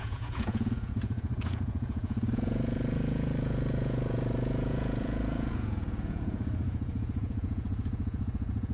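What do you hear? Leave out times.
ATV engine running under way on a trail.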